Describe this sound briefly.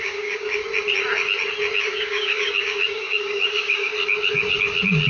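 Night chorus of pond frogs and fire-bellied toads: a dense, rapidly pulsing high-pitched croaking with short lulls over a steady lower hooting.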